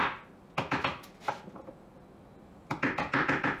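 A small mallet tapping a steel bushing into a drilled hole in a pine board. There are a few separate taps in the first second and a half, then a pause, then a quick run of light taps near the end.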